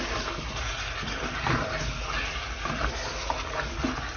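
Wooden spatula stirring and scraping chicken and potato pieces in a stainless steel saucepan, with scattered light clicks over a steady frying hiss as the chicken is mixed into the cooked-down spice base.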